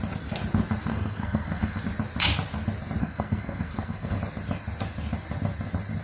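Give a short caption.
Idiyappam press being squeezed by hand, pushing rice-flour dough out as strings: a low, uneven rumble with a few sharp clicks.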